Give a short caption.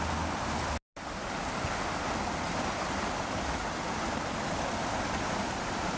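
Fountain jets splashing into their basin: a steady rush of falling water.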